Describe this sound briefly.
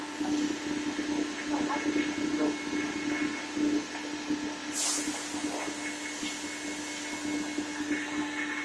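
Anderson CNC router running: a steady whine with a rushing noise under it, swelling louder in stretches, with a few brief sharp ticks.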